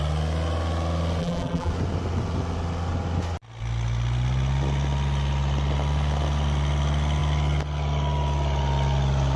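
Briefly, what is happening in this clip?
Kubota MU4501 tractor's four-cylinder diesel engine running hard under load while pulling a harrow.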